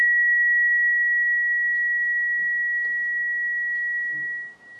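Sonotest (Cosmic Tune), a tuning-fork-like sound instrument, ringing with a single pure high tone after a mallet strike, slowly fading. The tone drops off sharply near the end and lingers faintly.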